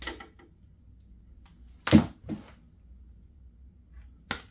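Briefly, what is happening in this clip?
Packaging and parts being handled: a few short scrapes and knocks.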